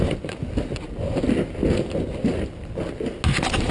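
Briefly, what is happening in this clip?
Footsteps crunching and scraping on loose gravel and rock while hiking down a creek bed, uneven in pace.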